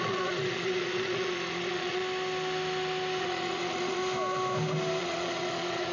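Homemade CNC router milling isolation tracks into a copper-clad circuit board. The spindle motor whines steadily, and the stepper motors' lower tones change and stop as the axes move, with a brief click near the end.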